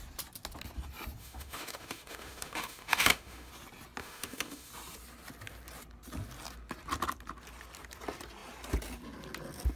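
Cardboard box being pulled open by hand: cardboard rubbing and scraping with scattered clicks, a loud tearing noise about three seconds in, and plastic packaging crinkling.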